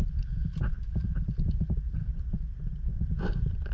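Footsteps over a rocky, pebbly shore: uneven knocks and crunches of feet on stones, a more prominent one about three and a half seconds in, over a steady low rumble.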